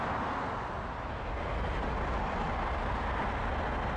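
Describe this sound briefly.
Steady rushing jet engine noise from an airliner at the airport.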